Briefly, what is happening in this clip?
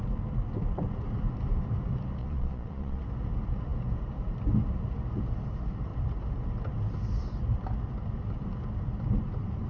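Car driving on a wet road, heard from inside the cabin: a steady low rumble of tyre and road noise.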